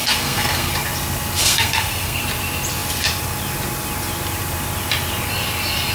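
A few sharp metal clicks and taps, spaced a second or more apart, from a long screwdriver working down the distributor bore of a VW 1600 engine to center the distributor drive gear shims. A low steady hum runs underneath.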